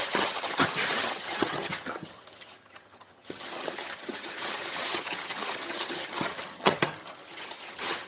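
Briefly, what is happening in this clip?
Bubble wrap and plastic packaging crinkling and rustling as they are pulled off a wrapped book by hand, with many sharp crackles and a couple of short pauses.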